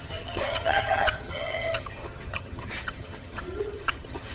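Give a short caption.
A domestic chicken calling.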